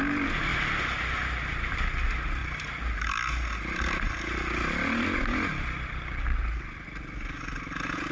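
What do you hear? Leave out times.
Motocross bike engine running under load, its revs rising and falling as it is ridden over snow.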